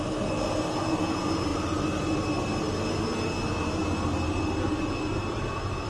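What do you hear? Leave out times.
Steady outdoor rumble and hiss with faint voices in the background.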